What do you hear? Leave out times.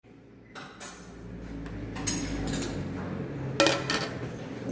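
Dishes and cutlery clinking now and then at a breakfast buffet, over a low steady room hum. A few short sharp clinks come through.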